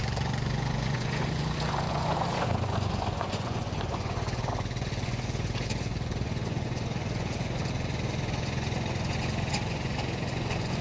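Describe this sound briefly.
ATV engine running steadily.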